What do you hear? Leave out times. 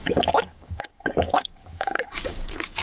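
A person chewing and crunching mouthfuls of spicy noodles and kimchi, with wet, clicky mouth sounds. The sequence comes in several stretches broken by brief silent gaps.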